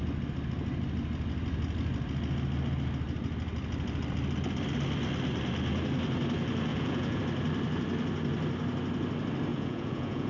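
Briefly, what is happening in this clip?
Toyota LandCruiser 76 engine running steadily at low revs as the four-wheel drive crawls through deep ruts on a dirt track.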